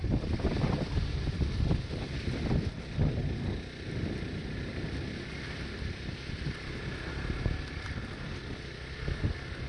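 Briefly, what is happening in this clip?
Hero Xpulse 200's single-cylinder four-stroke engine running as the motorcycle is ridden off-road, the revs rising and falling with the throttle, over the knocks and rattle of the rough trail.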